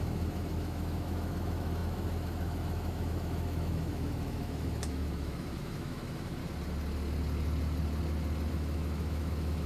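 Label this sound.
bus engine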